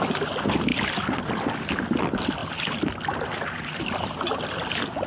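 Water lapping and splashing against the hull of an inflatable kayak as it is paddled: a busy, irregular patter of small splashes and drips.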